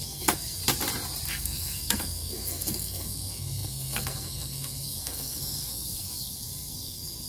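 Steel tape measure blade drawn out along a plastic kayak deck: several light clicks and taps, mostly in the first half, over a steady high hiss.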